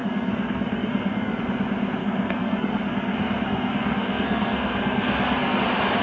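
Electric commuter trains at a platform: a steady low hum, with the running noise of an arriving train building up over the last couple of seconds. A faint high whine joins about five seconds in.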